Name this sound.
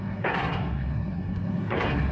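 pile driver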